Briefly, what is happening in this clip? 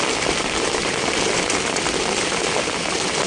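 Steady rain falling on a surface, a dense hiss full of small drop ticks.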